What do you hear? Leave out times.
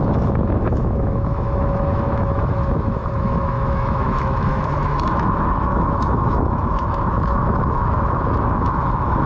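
Onewheel XR self-balancing electric board riding at a steady pace: the hub motor's steady whine over a continuous low rumble, with scattered small ticks.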